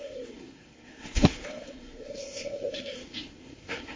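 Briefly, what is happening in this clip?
Budgerigars and cockatiels chattering in an aviary.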